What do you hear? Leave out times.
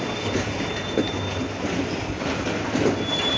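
Freight train of covered hopper wagons rolling past, its wheels clattering over the rail joints, with several short, high wheel squeals now and then.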